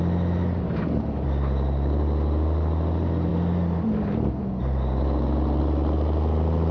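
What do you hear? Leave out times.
Peterbilt 362 cabover truck's diesel engine pulling a flatbed trailer, with road and wind noise.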